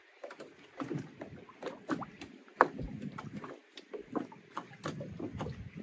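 Seawater lapping and slapping irregularly against floats or a hull, with scattered small splashes and knocks; one sharper splash about two and a half seconds in.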